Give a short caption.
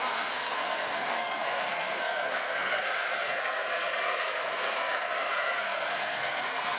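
RC scale model helicopter running steadily as it lifts off and hovers low: a continuous rush of rotor-blade noise with a steady motor whine, the sound swelling and shifting as the helicopter moves in the hover.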